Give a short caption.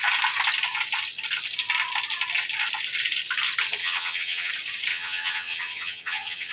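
Hot oil in a wok sizzling and crackling as pieces of flour-coated chicken deep-fry.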